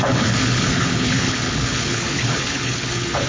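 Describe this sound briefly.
Mackerel frying in a covered wok: a steady sizzle over a low rumble from the stove.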